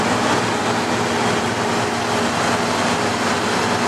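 Steady road and wind noise inside the cabin of a moving 1954 Chevrolet 210 station wagon at highway speed, with a faint low engine hum underneath.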